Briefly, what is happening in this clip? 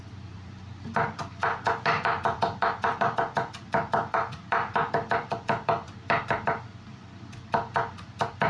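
Kitchen knife chopping garlic cloves on a wooden cutting board.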